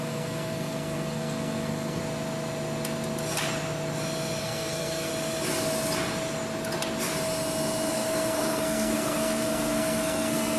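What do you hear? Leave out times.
Edwards Pearson 500-ton CNC hydraulic press brake running.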